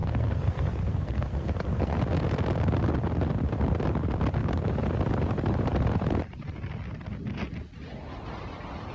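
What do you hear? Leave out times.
Wind rushing over the microphone with the motorcycle's engine and tyres at highway speed. The sound changes abruptly several times as short clips follow one another.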